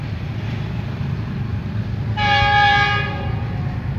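Pakistan Railways GEU-20 diesel-electric locomotive sounding its multi-tone horn in one blast about a second long, a little past halfway, over the steady low rumble of the approaching train.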